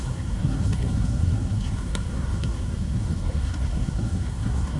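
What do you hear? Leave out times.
Water lapping and splashing against the hull of a small boat, with a steady low rumble and a few faint ticks.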